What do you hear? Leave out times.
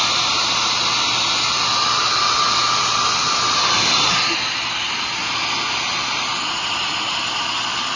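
Handheld hair dryer blowing steadily with a faint whine, drying a wet puppy's coat.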